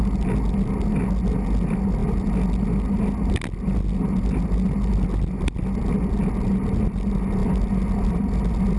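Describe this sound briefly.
Wind buffeting a handlebar-mounted camera's microphone on a road bike riding at race speed, with road vibration through the bars: a loud, steady low rumble.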